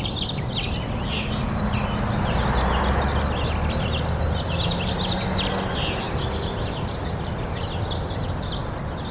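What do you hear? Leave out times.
Outdoor chorus of birds and insects: a dense, steady mass of rapid high chirps.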